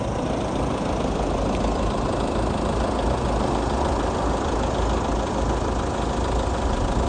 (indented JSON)
{
  "title": "Anderlecht, Belgium - Verheydenstr walk4 Cars at the corner with Sylvain Denayer str",
  "date": "2016-10-15 15:24:00",
  "description": "To this point Verheydenstr has been a one way street. Here traffic can move in both directions. There are more cars and it is a louder spot.",
  "latitude": "50.85",
  "longitude": "4.32",
  "altitude": "39",
  "timezone": "Europe/Brussels"
}